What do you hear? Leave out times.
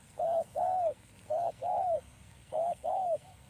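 Spotted dove cooing.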